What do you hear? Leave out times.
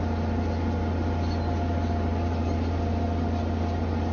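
Farm tractor's diesel engine running at a steady speed as it pulls a corn planter across the field, heard from the hood right beside the exhaust stack. It is a constant low hum with a few steady tones above it, unchanging throughout.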